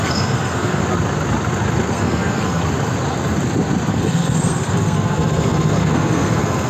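Steady street din: traffic engines running and indistinct voices.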